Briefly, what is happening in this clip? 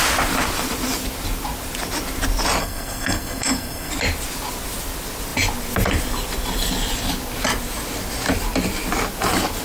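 Irregular small clicks and light rubbing from a hand-worked aluminium test mock-up of a model V-twin engine's crank and conrods, as its parts are moved and knock lightly against each other.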